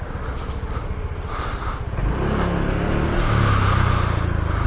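Motor scooter engine running as the scooter pulls away, the engine note rising as it picks up speed about halfway through.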